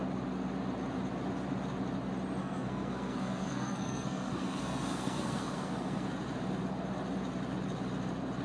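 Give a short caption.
City street traffic ambience: a steady low engine hum from vehicles close by, over the general noise of passing traffic.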